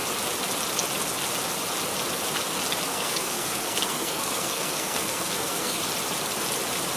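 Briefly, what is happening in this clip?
Heavy rain falling steadily: an even hiss with scattered faint drop ticks.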